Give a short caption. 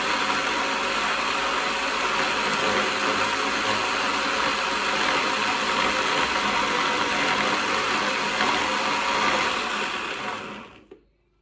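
Stick blender with a mini chopper bowl chopping parsley into pesto: after a few handling clicks.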